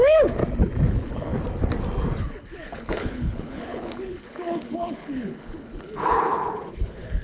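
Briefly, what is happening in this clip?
Mountain bike ridden fast down a dirt jump trail, heard from a camera on the rider: wind rushing over the microphone, tyre noise on the dirt, and frequent rattling knocks from the bike over bumps and landings.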